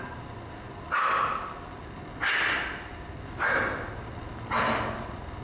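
A small hammer striking in a steady rhythm, five blows a little over a second apart, each trailing off briefly.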